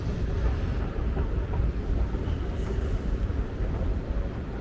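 Subway train running: a steady, loud low rumble with a hiss above it.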